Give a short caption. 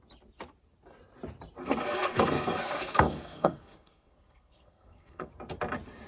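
Metal greenhouse hoop tubing being pulled by hand around a hoop bender.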